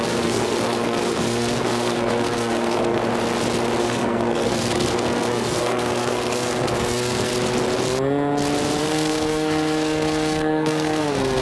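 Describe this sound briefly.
Electric motor and propeller of an EasyStar II RC model plane, heard from its onboard camera in flight, humming steadily over a hiss of rushing air.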